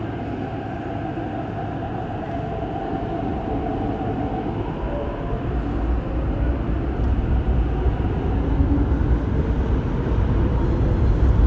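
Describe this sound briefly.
MTR East Rail Line electric train pulling out of an underground platform into the tunnel.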